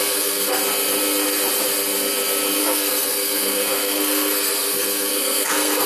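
Samsung WF1702NHWG front-loading washing machine running with a steady hum near the end of its wash programme. A few light clicks come over the hum, the loudest near the end.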